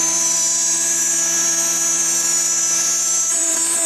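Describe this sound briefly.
A DIY CNC router spindle runs with a steady whine while a small end mill cuts slots in a high-pressure laminate sheet, adding a high cutting hiss.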